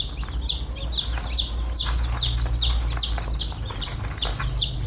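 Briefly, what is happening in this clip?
A brood of young chicks peeping continuously.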